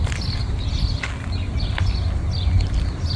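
Wild birds chirping, short calls scattered through, over a steady low rumble on the microphone, with a few sharp footstep clicks on a gravel path.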